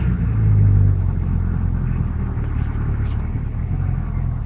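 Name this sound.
vehicle engine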